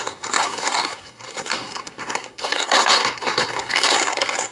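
Fingers rummaging through a plastic tub of screws and small parts, the pieces clattering and clicking against each other and the tub in several bunches.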